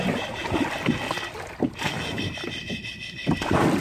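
Water splashing and slapping around a kayak, with irregular knocks against the hull, under a steady high chirring in the background.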